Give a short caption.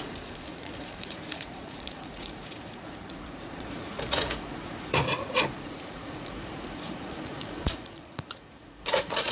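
Bubble wrap and plastic packaging crinkling and crackling in the hands as a replacement phone screen is unwrapped.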